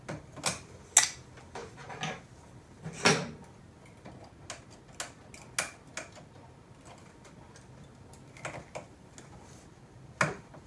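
Scattered light clicks, a few louder than the rest, from hand transfer tools and the metal needles of a knitting machine's needle bed as stitches are lifted, crossed and hung back on the needles.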